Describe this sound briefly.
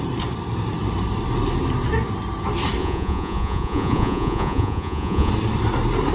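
Natural-gas Mack LE garbage truck's engine running as the truck pulls slowly closer, growing gradually louder.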